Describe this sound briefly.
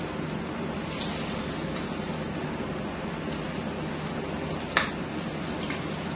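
Breaded shrimp frying in hot oil in a deep pot, a steady sizzle throughout. A few sharp clicks of the metal slotted spoon against the plate and pot.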